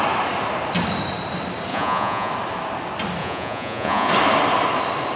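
A racquetball rally: sharp cracks of the ball off racquets and court walls, about one a second, each followed by a long ringing echo in the enclosed court. The sound cuts off suddenly near the end.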